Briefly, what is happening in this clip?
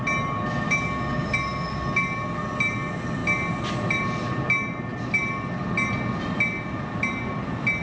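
ALP-46 electric locomotive standing with a steady machinery hum.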